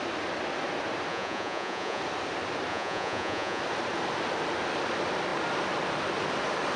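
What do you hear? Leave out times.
Montreal metro MR-73 rubber-tyred subway car running through the tunnel, heard from inside the car: a steady rushing noise that slowly grows louder.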